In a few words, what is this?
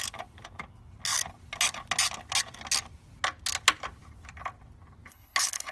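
ratchet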